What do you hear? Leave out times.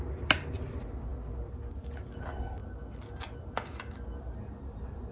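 Kitchen handling sounds over a low steady hum.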